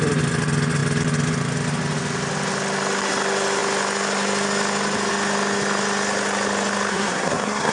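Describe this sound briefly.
Helitrike microlight helicopter's engine running with its contra-rotating rotors turning.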